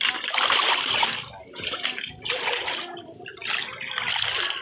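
Muddy river water splashing and sloshing around people wading and sweeping a hand net through it, in irregular surges, the loudest about half a second to a second in.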